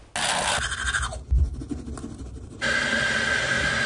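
Teeth being brushed with a toothbrush: a steady scrubbing in two stretches, the second starting near the end.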